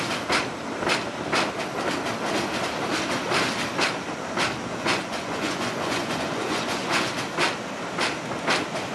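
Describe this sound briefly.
R62A subway train rolling slowly through yard switches.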